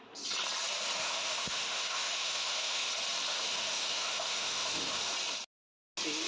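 Sliced onions dropped into a cup of hot oil in a kadhai, setting off a sudden loud, steady frying sizzle about half a second in. The sizzle cuts out for about half a second near the end and then resumes.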